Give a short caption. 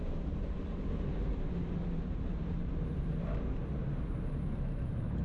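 Car engine heard from inside the cabin under hard track driving, its revs climbing and dropping back several times as it runs through the gears, over steady road and wind noise.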